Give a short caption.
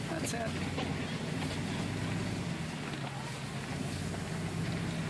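Vehicle engine and road noise heard from inside the cab while driving on a gravel road: a steady low hum.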